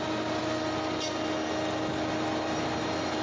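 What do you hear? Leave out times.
Practical CNC Dual 2 router's 10 HP spindle running steadily, its cutter milling black plastic sheet: a continuous cutting noise with a steady whine held over it.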